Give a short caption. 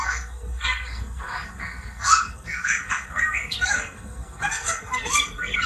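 Pet budgerigar chattering and warbling: a quick, nearly unbroken run of chirps, squeaks and gliding whistles.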